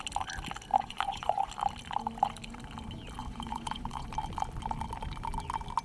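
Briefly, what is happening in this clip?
Hot coffee poured from an insulated coffee press into a ceramic mug, a steady trickling, splashing stream as the mug fills.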